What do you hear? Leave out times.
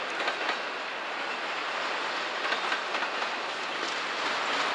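Double-stack intermodal container cars rolling past, a steady rumble with steel wheels clicking over rail joints.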